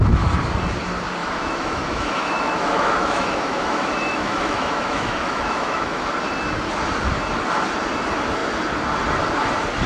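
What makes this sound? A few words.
jet engine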